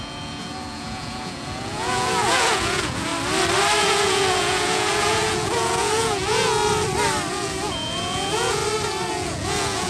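Quadcopter drone's propellers whining close overhead, the pitch sliding up and down as it manoeuvres. It gets louder about one and a half seconds in as it comes near.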